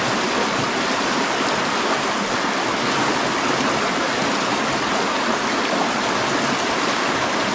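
A small rocky creek rushing steadily over stones through a shallow riffle.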